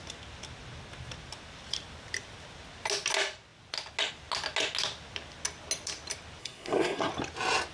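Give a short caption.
Steel gears, shafts and shift rails of an opened Toyota E153 transaxle clicking and clinking as they are worked loose by hand.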